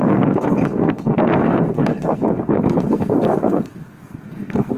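Wind buffeting the microphone, easing off suddenly about three and a half seconds in, with the thuds of a basketball being dribbled on an outdoor court.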